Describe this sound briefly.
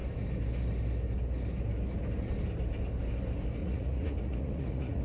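Kiddie train ride car rolling along its track, a steady rumble and rattle heard from inside the car.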